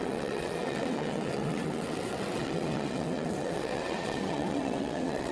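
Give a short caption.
Steady, loud wheel-on-rail noise of a train of Pullman coaches running past.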